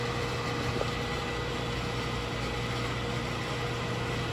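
Accuturn 8922 brake lathe running steadily with a brake rotor spinning on its arbor: an even motor hum with a steady whine, before the bits bite into the rotor. A faint tick about a second in.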